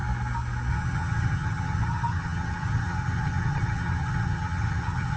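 Hunter low-profile ceiling fan running at speed: a steady motor hum with an uneven low rumble and a constant whoosh of air from the blades.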